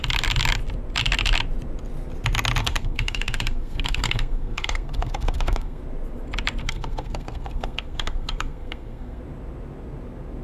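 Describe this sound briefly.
Typing on a KBDfans 60% custom keyboard with Krytox-lubed Tecsee Neapolitan Ice Cream tactile switches (POM stems) and pudding keycaps.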